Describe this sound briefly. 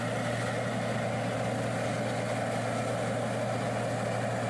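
Gleaner R60 combine's diesel engine running steadily at a constant speed, an even low drone with no change in pitch.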